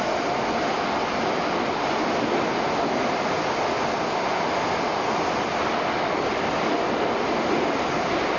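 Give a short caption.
Moscow metro 81-717.5A subway car running at steady speed through a tunnel, heard from inside the passenger car: a loud, even noise of wheels on rails and the running train.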